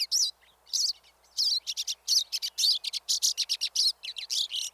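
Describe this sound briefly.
Pine siskin singing.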